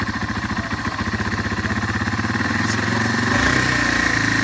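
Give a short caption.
1992 Yamaha XT225 Serow's 223 cc air-cooled single-cylinder four-stroke idling on choke just after an electric start.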